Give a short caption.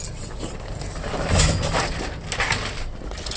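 Steady rushing noise of the street or vehicle kind, with a low hum under it and a few sharp knocks.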